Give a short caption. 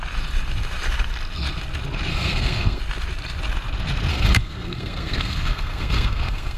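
Air rushing over a skydiver's helmet-camera microphone and canopy fabric flapping during a main-parachute malfunction and cutaway to the reserve.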